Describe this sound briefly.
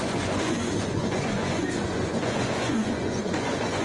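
Loaded coal hopper cars of a long freight train rolling past, their steel wheels running steadily over the rails, with wind buffeting the microphone.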